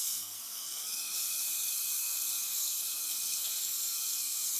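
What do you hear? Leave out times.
Steady hiss of dental suction.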